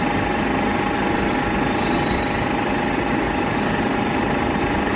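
Steady background hum with a constant faint tone running under it; a faint high tone comes in briefly around the middle.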